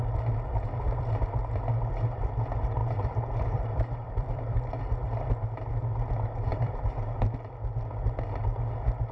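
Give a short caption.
Steady wind and road noise from a bicycle rolling along a concrete path, picked up by a handlebar-mounted GoPro: a loud, even rush with heavy low rumble.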